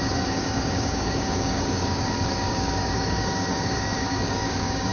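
Steady hum and hiss of machinery running under power in a machine shop, with a few constant whining tones held throughout.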